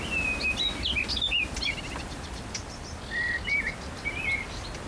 Soundscapes > Nature
A recording at RSPB Campfield marsh.